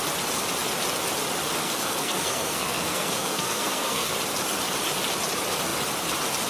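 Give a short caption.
Steady rain-like noise, an even hiss with faint scattered ticks, holding the same level throughout.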